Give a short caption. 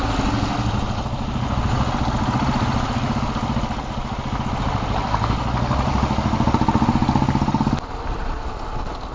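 Motorcycle engine running steadily under way, heard from the rider's microphone with heavy wind rumble.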